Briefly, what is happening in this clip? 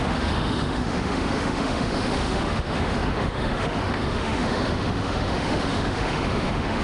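Motorcycle engine running steadily at cruising speed, with wind rushing over the microphone and tyre and traffic noise, inside a road tunnel.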